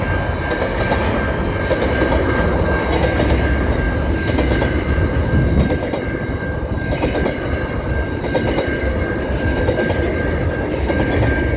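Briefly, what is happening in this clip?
A Pacific National freight train of double-stacked container wagons rolling past at speed, with a steady low rumble and wheels clacking over the rail joints.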